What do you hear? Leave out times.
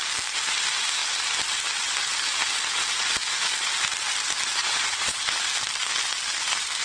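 Wagyu steak, asparagus and garlic frying in oil in a cast-iron skillet.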